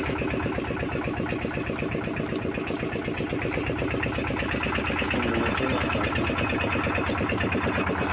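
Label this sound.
boat engine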